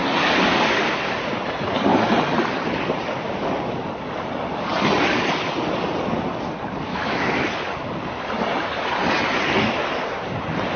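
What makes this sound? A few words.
ocean waves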